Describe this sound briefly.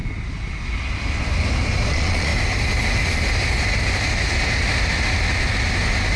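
Tokaido Shinkansen N700-series bullet train passing at high speed.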